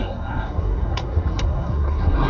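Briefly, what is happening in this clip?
Steady low rumble of road and engine noise inside a moving car's cabin.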